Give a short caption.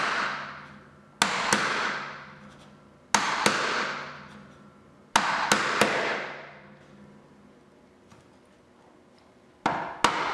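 Brass mallet striking a wood chisel to chop out a stopped groove in a board by hand.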